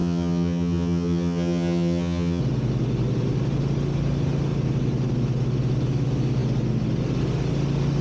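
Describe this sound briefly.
Lawn mower engine running steadily at constant speed, a low even hum with no let-up.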